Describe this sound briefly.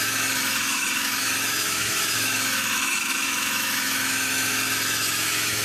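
Drill running steadily with a sharpening-stone attachment, the stone grinding along the steel edge of a lawnmower blade held in a vise as it is sharpened from the back side.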